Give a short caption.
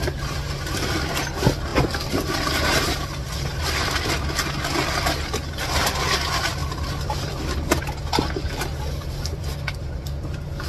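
Crumpled packing paper and cardboard rustling and scraping as hands dig through a shipping box.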